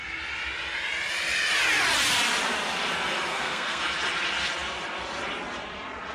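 Radio-controlled model airplane's engine flying past: the engine note swells to its loudest about two seconds in, its pitch drops as the plane goes by, and it then fades slowly.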